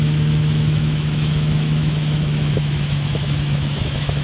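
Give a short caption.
Motorboat engine running at a steady pitch while underway at speed, over the rush of water and wind on the microphone.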